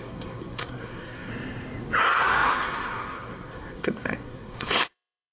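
A person's loud, noisy breath, a snort or heavy sigh, about one and a half seconds in, fading over a second or so, with a few short clicks around it; the sound cuts off abruptly about four and a half seconds in.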